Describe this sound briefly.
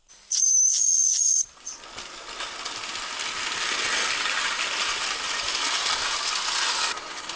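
1920s Bing live-steam toy locomotive.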